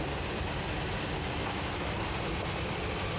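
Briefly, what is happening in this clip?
Vintage electric locomotive at a station: a steady deep electrical hum with several held whining tones from its motors and cooling blowers.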